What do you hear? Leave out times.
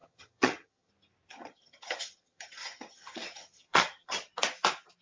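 Scattered clicks and knocks of a plastic shoe rack's shelves and metal poles being handled and fitted together.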